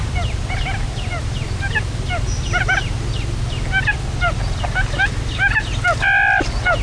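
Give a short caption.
Quail call played through a speaker as a lure.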